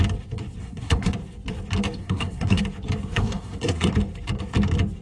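A faucet mounting nut being spun down its threaded shank with a homemade wrench: irregular clicking, scraping and rattling of tool on nut, with low handling rumble.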